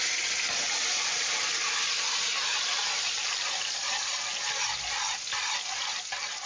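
Garlic sizzling as it fries in the hot pot: a loud, steady hiss that starts as it goes in and eases slightly, with a little stirring.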